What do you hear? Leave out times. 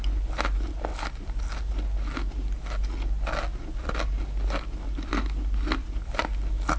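Close-miked chewing of a dry chunk of clay spread with cream paste: a dense run of crisp crunches, one after another.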